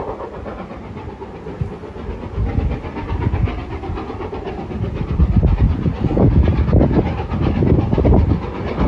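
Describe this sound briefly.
A heritage railway train running along the line in the distance, slowly drawing nearer. Low gusts of wind buffet the microphone several times, and these are the loudest sounds.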